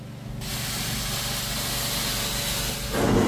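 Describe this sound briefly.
Carpet-cleaning extraction wand running on a rug.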